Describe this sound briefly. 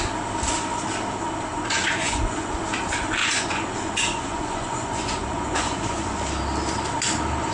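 Scattered light clicks and taps over a steady background hum.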